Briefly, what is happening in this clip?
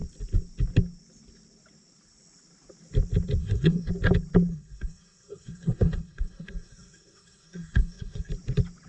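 Underwater pops, clicks and sloshing in irregular bursts with short quiet gaps, as picked up by a submerged camera among tilapia feeding on floating kangkong leaves.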